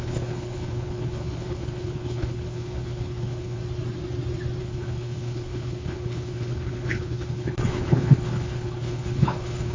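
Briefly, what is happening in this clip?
Steady low mechanical hum.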